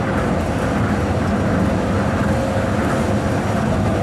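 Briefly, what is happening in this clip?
Onboard running sound of a Tokyo Monorail 2000 series train at speed: a steady rumble of the rubber-tyred running gear on the guideway, with a thin, steady motor whine.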